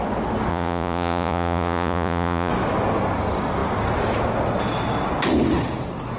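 Dual-cam, carbureted straight-six of a 1973 Mercedes-Benz 280 idling steadily with the hood up. A short loud thump cuts in about five and a half seconds in.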